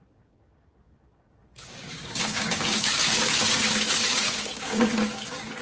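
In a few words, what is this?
water spray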